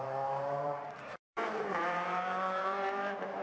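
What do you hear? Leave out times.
Rally car engine revving hard, its pitch climbing and dropping again and again as it accelerates and brakes through the corners.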